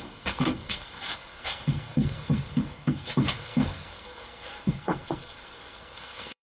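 Irregular series of light knocks and thuds as wooden van furniture is handled and fitted, cutting off abruptly near the end.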